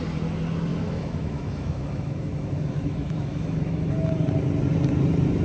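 Steady low rumble of a motor vehicle engine running, growing slightly louder toward the end, with a click just before the end.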